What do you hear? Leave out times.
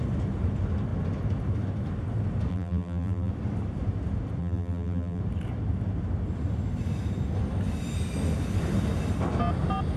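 Autorack freight cars rolling past, a steady rumble and rattle of steel wheels on the rail.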